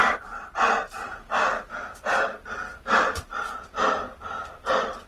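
A man panting hard, about seven loud breaths in quick succession, from the exertion of a set of pull-ups.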